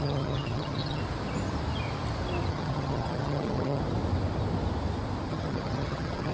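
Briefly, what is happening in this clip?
Birds chirping faintly and intermittently over a steady low rumble.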